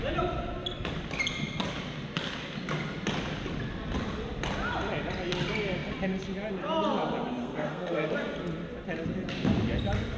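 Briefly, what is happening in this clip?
Badminton play in an echoing gym hall: irregular sharp racket strikes on shuttlecocks from the rallies, over a steady background of players' voices across the courts.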